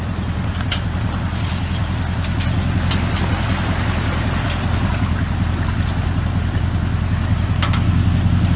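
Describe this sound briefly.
An engine idling with a steady low hum.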